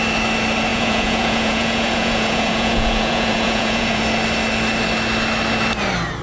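Heat gun running steadily, blowing hot air to shrink green heat-shrink tubing over a cable. About six seconds in it cuts off and its fan winds down with a falling whine.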